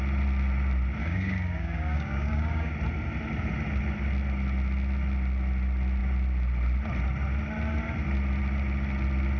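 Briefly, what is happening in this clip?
Sport motorcycle engine idling steadily close to the microphone.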